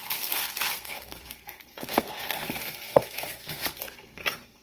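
Packaging crinkling and rustling as it is handled and unwrapped, with a couple of sharper taps in the middle, growing quieter near the end.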